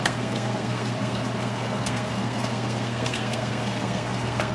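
Eggs frying in duck fat in a cast iron skillet, a steady sizzle with scattered small pops, over the constant hum of the stove's exhaust fan.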